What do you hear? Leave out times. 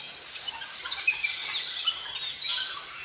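A troop of capuchin monkeys calling.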